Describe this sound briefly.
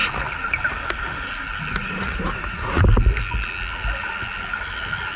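Scuba diver breathing through a regulator underwater.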